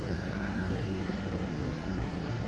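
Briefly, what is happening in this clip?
Steady city street traffic: cars running along a multi-lane road, a continuous low rumble with no sudden events.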